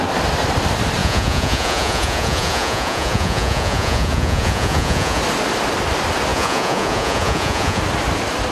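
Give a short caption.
Surf breaking and washing over a rocky shore: a steady rush of water.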